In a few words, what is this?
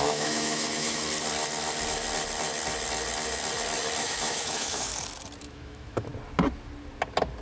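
power drill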